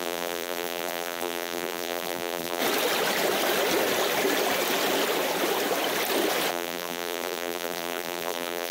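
Creek water running steadily over rocks, an even rushing and burbling.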